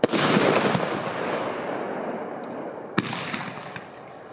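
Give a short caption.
A 30 mm Roman candle, Piromax PXO314 'No Limits', firing its shots one after another.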